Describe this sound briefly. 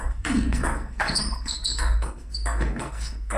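Table tennis rally: a table tennis ball clicking sharply off rubber bats and the table top, many irregularly spaced hits in quick succession.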